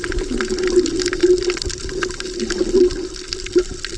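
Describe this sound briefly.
Underwater sound picked up by a submerged action camera while snorkeling.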